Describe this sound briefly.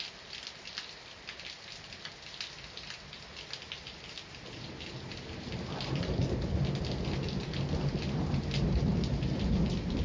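Heavy rain falling steadily.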